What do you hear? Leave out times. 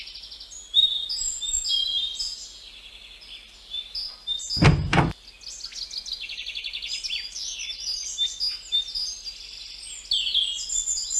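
Birdsong ambience: small birds chirping and trilling, high and faint.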